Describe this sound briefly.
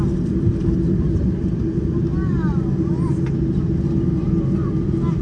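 Cabin noise of a Boeing 747-8 taxiing on the ground, its GE GEnx engines at low thrust giving a steady low drone with a hum in it, heard from inside the cabin over the wing. A few faint clicks sound through it.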